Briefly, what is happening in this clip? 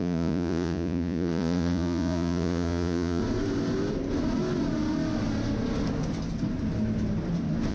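Racing car's engine heard from inside the cabin.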